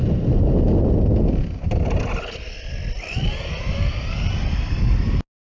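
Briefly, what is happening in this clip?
Traxxas X-Maxx RC monster truck pulling away on asphalt.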